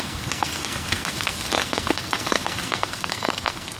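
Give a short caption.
Steady rain falling.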